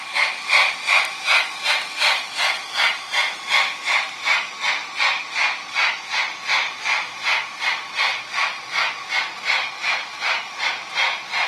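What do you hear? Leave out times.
Steam-locomotive exhaust chuffs from the ESU LokSound sound decoder of a model REE Modeles 231 PLM Pacific, played through the locomotive's small onboard speaker.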